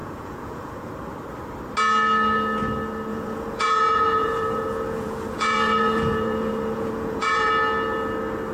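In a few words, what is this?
church bell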